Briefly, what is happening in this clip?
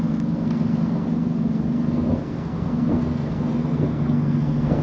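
Twin outboard engines of center-console powerboats running at speed, a steady drone over water spray and wind.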